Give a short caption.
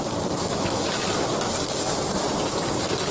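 Sausages sizzling on a charcoal grill: a faint steady hiss, with a few sharp clicks and crackles as they are turned over the coals.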